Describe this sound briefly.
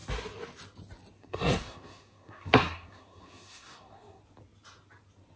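Hands kneading soft, sticky bread dough on a flour-dusted wooden chopping board: repeated squishing, pushing and slapping strokes at an irregular pace.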